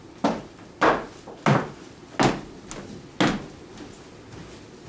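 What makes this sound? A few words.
footsteps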